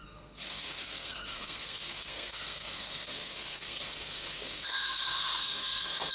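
Compressed-air gravity-feed paint spray gun spraying: a steady hiss of air and paint that starts about half a second in, with a short break soon after. A whistling tone joins it about four and a half seconds in, and the spray cuts off suddenly at the end.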